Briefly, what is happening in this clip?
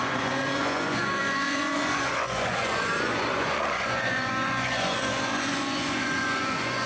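A Thunder Tiger Raptor 90 nitro RC helicopter's glow engine and rotor blades running hard through 3D aerobatics. The pitch keeps rising and falling in waves as the engine is loaded and unloaded and the helicopter swings past.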